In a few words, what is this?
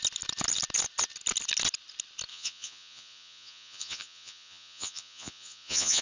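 handling noise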